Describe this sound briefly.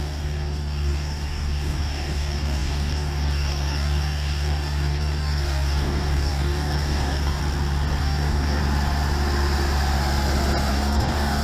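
Kubota tractor's diesel engine running steadily and loudly.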